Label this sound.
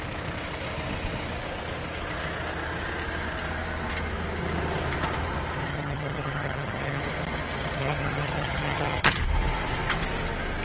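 telehandler engine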